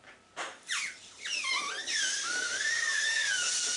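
A clear latex balloon with a pom-pom inside being blown up by mouth: a few short puffs, then a long steady breath of rushing air with a wavering, whistle-like squeal through the balloon's neck.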